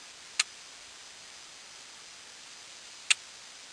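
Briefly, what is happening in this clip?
Handling noise as a hand reaches into a reptile terrarium among rocks and sand.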